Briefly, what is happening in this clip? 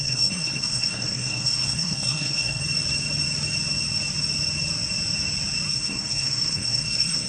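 Steady high-pitched drone of an insect chorus, several unchanging whining tones at once, with a low hum underneath.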